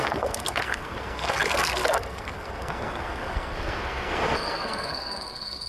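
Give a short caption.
Sea water sloshing and splashing around people standing in it.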